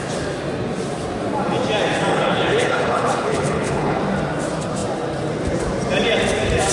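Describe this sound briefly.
Indistinct voices talking and calling out, echoing in a large sports hall, with a few thuds on the judo mat.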